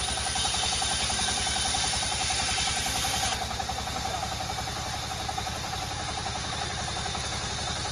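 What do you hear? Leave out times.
Belt-driven vertical band saw running steadily while sawing a plank off a large timber slab. The motor and belt make a constant hum, with a steady higher tone from the blade in the wood.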